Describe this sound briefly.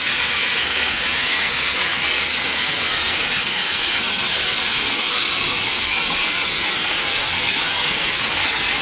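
Sawmill saw cutting through a large teak log: a steady, even rushing noise with no breaks, strongest in the upper range.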